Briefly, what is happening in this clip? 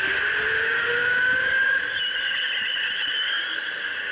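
Electric go-kart motors whining at racing speed.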